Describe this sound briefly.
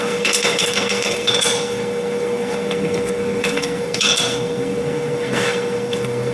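A faint, steady hum at one pitch.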